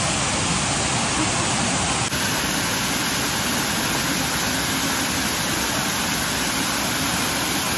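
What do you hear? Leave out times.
Steady rush of flowing water.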